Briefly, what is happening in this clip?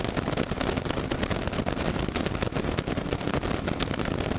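KTM motorcycle engine running steadily at around 100 km/h, heard under heavy wind rush on the microphone.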